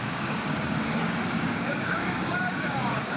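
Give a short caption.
A pack of Bomber-class stock cars racing on a short oval track, their engines running together loud and steady, with revs rising and falling as the cars go by. Spectators' voices are mixed in.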